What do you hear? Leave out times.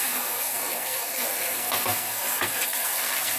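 Handheld shower head spraying hot water into a plastic plant-pot saucer and onto a tiled floor: a steady hiss and splash.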